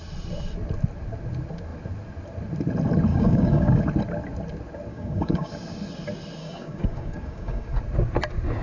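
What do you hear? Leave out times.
Scuba breathing through a regulator underwater.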